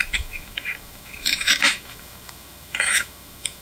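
Paper stickers and washi tape being handled on a planner page: light ticks and rustles, a sharp snip a little under two seconds in, and a short scraping rasp about three seconds in.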